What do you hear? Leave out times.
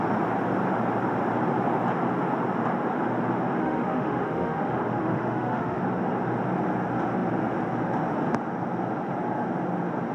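Fiat 70-90 tractor's four-cylinder diesel running steadily while it moves a Strautmann FVW 120H feed wagon.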